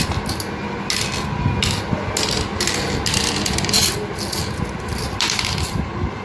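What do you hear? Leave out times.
Cowrie shells dropping one by one into the cups of a pallanguzhi board, sown from pit to pit. They make a quick, irregular run of light clicks and clatters, mixed with the rattle of shells picked up from a pit.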